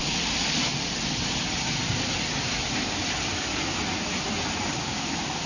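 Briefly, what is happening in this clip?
Artificial garden waterfall splashing into a shallow pool: a steady rush of falling water.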